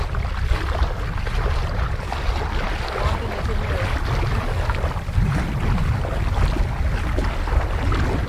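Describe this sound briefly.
Feet wading and splashing through shallow water, a steady crackling slosh, over a constant low rumble of wind on the microphone.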